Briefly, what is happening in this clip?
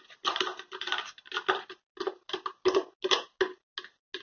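A utensil scraping carrot cake batter out of a plastic blender jar into a steel bowl.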